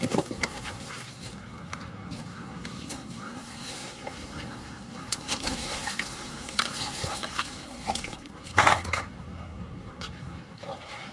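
Water sloshing and dripping in an aluminium bowl as hands scrub a whole raw fish with salt, with irregular wet splashes. A louder splash comes about nine seconds in.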